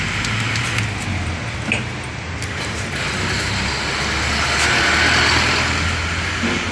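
Background vehicle and road-traffic noise: a steady low hum with a hiss that swells about four and a half to five and a half seconds in. One sharp click about one and a half seconds in.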